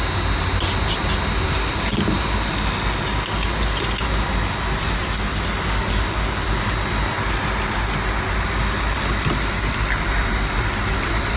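Small clicks, taps and rustles from hands working on an opened iPhone 7, pressing parts into place and wiping it with a tissue, with one sharper click about one and a half seconds in. Under it runs a steady low hum and a faint steady high whine.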